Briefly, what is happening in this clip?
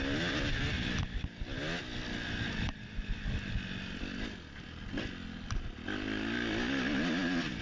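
Suzuki RM-Z motocross bike's four-stroke single-cylinder engine revving up and down hard as it is ridden on a dirt track, the throttle shut off sharply several times between pulls, with the bike rattling over the ground.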